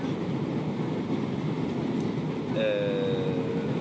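Loud, steady rush of airliner cabin noise in flight, the engines and airflow heard from a window seat.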